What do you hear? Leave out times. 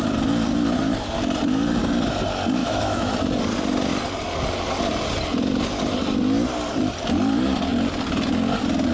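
Enduro dirt bike engine being ridden hard on a trail, revving up and down steadily.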